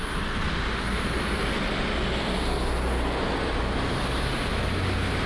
zoo zoo cafe, Fuxing Dist., Taoyuan City - Cicada and birds sound
Cicada cry, traffic sound, Birds